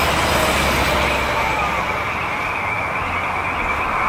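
Low rumble of a vehicle passing on a nearby highway, easing off near the end, under the steady tinny hiss of a drive-in theater speaker.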